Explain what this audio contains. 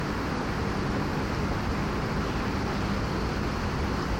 Soundscapes > Nature
040 BOTANICO AMBIENT BIRDS CITY 2
city, ambient, birds